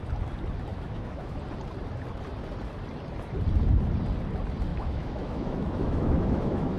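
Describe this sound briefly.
Heavy surf breaking on a rocky shore: a continuous rush of water and wind that swells in slow surges.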